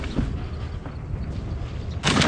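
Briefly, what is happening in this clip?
Shotgun fired at incoming ducks.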